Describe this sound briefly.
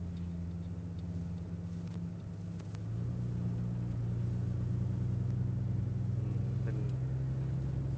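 A car driving slowly at a steady pace.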